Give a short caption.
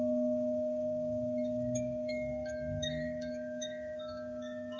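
A struck singing bowl rings with a clean two-note hum that fades slowly.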